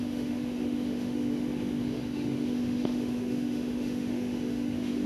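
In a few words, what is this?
hum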